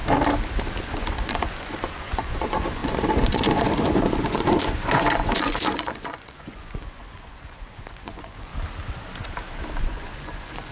Walking Festival of Sound
13 October 2019
Abandoned playground. Twisting on metals swings.